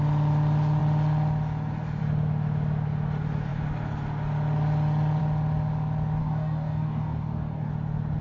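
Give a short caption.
Car engine heard from inside the cabin, running steadily at low revs.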